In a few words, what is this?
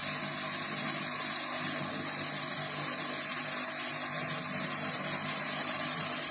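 hot air gun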